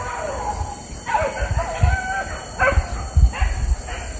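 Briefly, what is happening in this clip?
Hunting dogs barking repeatedly in a string of short, irregular barks.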